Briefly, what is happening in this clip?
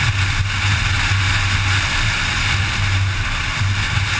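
Car driving at motorway speed: a steady low engine drone under loud rushing road and wind noise.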